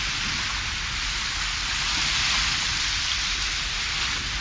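Steady rushing noise with a rough, fluttering low rumble underneath, typical of wind buffeting a camcorder's built-in microphone at the seashore.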